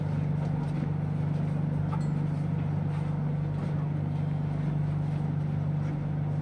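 Inside a BTS Skytrain car: the train running, a steady low hum with a few faint clicks.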